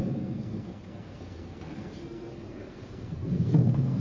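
Handling noise of a handheld microphone being passed from one person to another: low rumbling and rubbing from hands on the mic body, swelling again with a knock near the end as it is taken.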